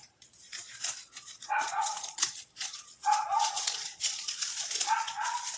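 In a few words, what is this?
dog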